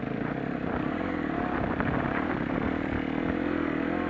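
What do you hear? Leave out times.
Dirt bike engine heard from the rider's own machine, revs rising and falling over rough off-road ground, with knocks and rattles from the bike.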